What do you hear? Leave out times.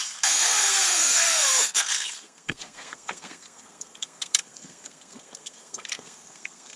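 Corded electric drill boring through steel angle iron in two runs.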